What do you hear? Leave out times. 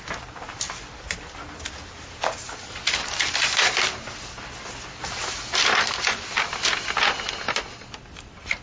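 Paper rustling and crinkling in short spells as folded paper notes are handled and opened, with scattered small crackles in between.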